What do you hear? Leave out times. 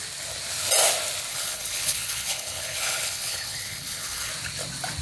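Small plastic food packets being handled and opened, rustling and crinkling, with scattered sharp clicks and knocks.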